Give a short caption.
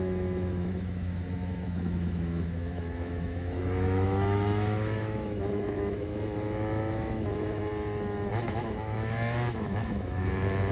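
BMW 1200 motorcycle engine under way.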